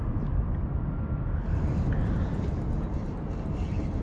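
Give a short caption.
Steady low rumble of wind buffeting the microphone on an open boat, with a few faint ticks.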